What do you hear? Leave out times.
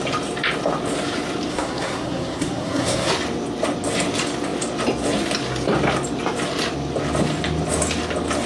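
Hands tossing shredded red cabbage slaw in a stainless steel mixing bowl.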